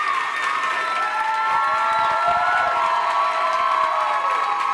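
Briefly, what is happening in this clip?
Audience cheering and applauding, with many voices holding high shouts and whoops over the clapping.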